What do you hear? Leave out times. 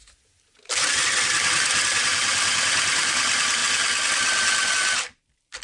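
Boston pencil sharpener's spiral cutters shaving a pencil.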